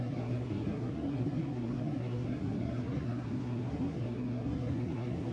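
Steady low hum with one constant tone over a faint hiss: steady room noise with no speech.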